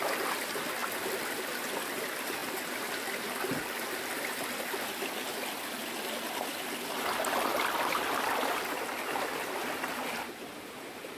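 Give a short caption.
Steady rush of flowing water.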